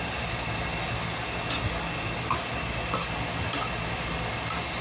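Santol in coconut milk cooking down in a pan: a steady low hum and hiss, with five or so sharp, irregularly spaced pops as the thickening coconut milk bubbles, reducing until its oil separates.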